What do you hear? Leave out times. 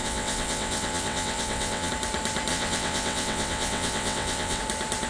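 TIG welding arc on stainless steel: a soft steady hiss.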